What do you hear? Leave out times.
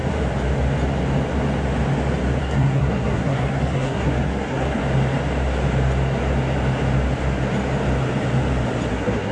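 JR Central KiHa 85 series eight-car diesel multiple unit passing: the rumble of its Cummins diesel engines under the rush of wheels on rails.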